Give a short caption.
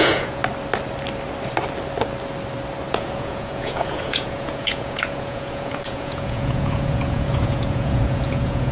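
Elderly miniature schnauzer licking and smacking at plain yogurt.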